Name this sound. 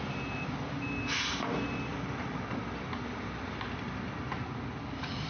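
log loader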